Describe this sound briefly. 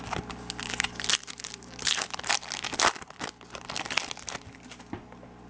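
Foil wrapper of a baseball card pack crinkling and tearing as hands pull it open.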